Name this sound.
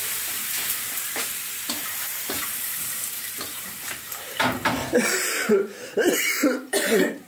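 frying pan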